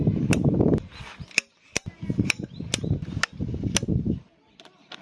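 Tent pegs being hammered into the ground: about eight sharp strikes, roughly two a second, with a short pause near one and a half seconds in. A loud low rumbling noise runs under the strikes and stops shortly before the end.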